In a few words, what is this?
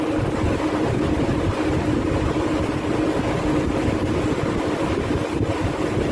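machine hum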